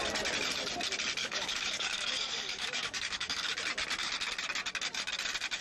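Wooden wheeled rattles pushed along a paved street, making a continuous rapid rasping clatter, with crowd voices underneath.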